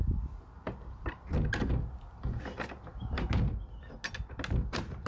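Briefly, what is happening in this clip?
A shed door being handled: a series of sharp clicks, knocks and rattles over low thumps of footsteps.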